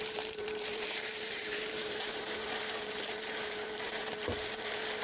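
Plastic glove crinkling as a hand handles peacock eggs in an incubator, with short hisses of a spray bottle misting the eggs to keep them hydrated. A faint steady hum runs underneath, and there is one light knock late on.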